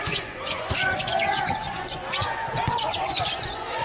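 Court sounds of college basketball play: a basketball being dribbled and sneakers squeaking in short, sharp chirps on the hardwood, heard fairly quietly with faint voices from the court.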